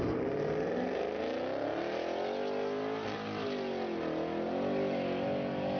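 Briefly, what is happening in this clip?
Drag-racing car launching from the starting line: the engine rumbles.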